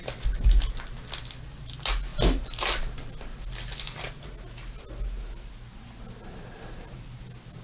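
Foil wrapper of a Topps Cosmic Chrome baseball card pack being torn open by hand: a string of sharp rips and crinkles over about four seconds, loudest near the middle, then quieter rustling as the cards come out.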